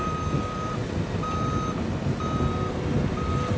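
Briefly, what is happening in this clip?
Heavy construction machinery running.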